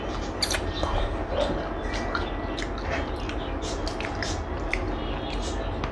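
A person chewing and eating food close to the microphone, with irregular short mouth clicks and smacks over a steady low hum.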